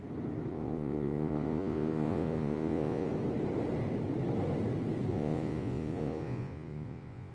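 A Trenitalia Pop electric multiple unit passing close by, its wheels rumbling along the rails. The sound swells about half a second in, holds for some six seconds and fades away near the end.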